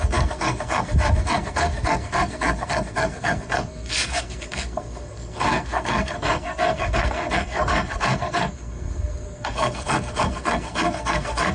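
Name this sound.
hand plane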